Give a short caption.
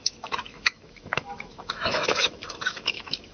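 Close-miked chewing and mouth smacking as spicy braised fish and soybean sprouts are eaten: a dense run of small wet clicks and crunches, going on throughout.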